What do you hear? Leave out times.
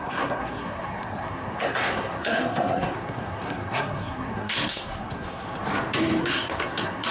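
Irregular metal clanks and clinks as hand tools knock against the steel rear bumper and frame of a Ford F100 while its mounting bolts are worked loose; a few strikes ring briefly.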